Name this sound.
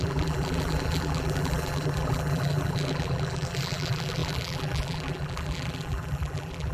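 diesel locomotive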